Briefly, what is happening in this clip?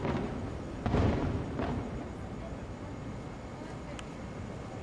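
Distant aerial fireworks shells bursting: four booms in two pairs.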